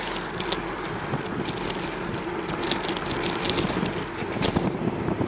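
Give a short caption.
Bicycle being ridden: steady tyre and wind noise with scattered small ticks and rattles from the bike.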